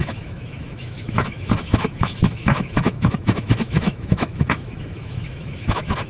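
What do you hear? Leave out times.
Kitchen knife chopping a red kapya pepper on a wooden cutting board.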